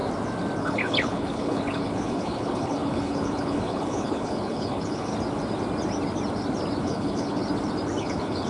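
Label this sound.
outdoor ambience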